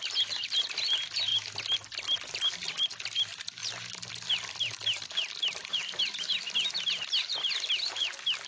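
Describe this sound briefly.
Small songbirds chirping over steady running water.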